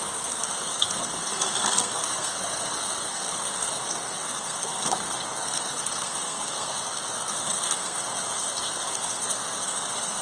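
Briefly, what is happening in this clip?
Wood fire burning under a pot of stewing chicken: a steady hiss with a few faint crackles.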